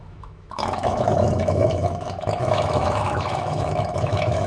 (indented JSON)
{
  "title": "Volmerange-les-Mines, France - Vomiting tube",
  "date": "2018-01-12 09:45:00",
  "description": "Into the underground iron mine. This is a place I know as the farting tube. Water is entering into a small tube, below a concrete wall. A small vortex makes farts. But today, there's very much more water as habitually, essentially because it's raining a lot since 2 months. Lot of water means this tube is vomiting. Indeed, water constantly increases and decreases, making this throw up belching sounds. Is this better than farting ? Not sure !",
  "latitude": "49.44",
  "longitude": "6.07",
  "altitude": "340",
  "timezone": "Europe/Paris"
}